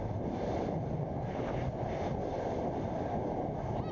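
Steady loud rushing of wind over a camera microphone as a rider free-falls and swings on a canyon swing rope.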